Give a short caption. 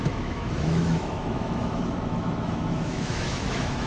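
Car driving slowly on a wet road, heard from inside the cabin: steady engine and tyre noise.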